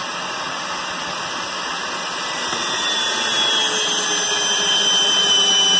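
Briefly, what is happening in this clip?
A 12-volt cordless drill boring into a block of pine.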